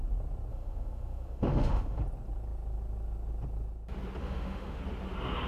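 Low rumble of a car in motion, heard from inside the cabin through a dashboard camera, with one sharp knock a little under two seconds in. About four seconds in the background noise changes abruptly to a different, steadier road rumble.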